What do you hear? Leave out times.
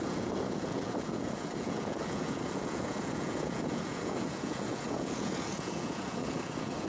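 Strong wind buffeting the microphone of a moving vehicle, over engine and road noise.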